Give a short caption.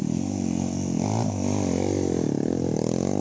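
Motorcycle engine revving hard as it climbs a steep dirt trail, its pitch rising and falling with the throttle.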